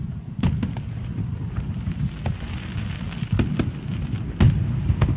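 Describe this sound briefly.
A low rumble with irregular sharp crackles and pops, growing steadily louder.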